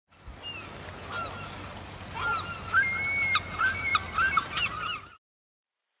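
Several birds calling in a rapid series of short, pitched calls over a low steady rumble, cutting off suddenly about five seconds in.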